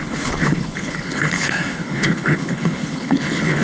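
Wind and road noise from a touring bicycle rolling along asphalt, with a few light ticks scattered through it.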